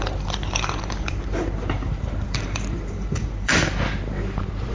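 Cardboard board-game components being handled: light clicks, taps and rustles of thick punched card, with one sharper tap or knock a little over halfway through.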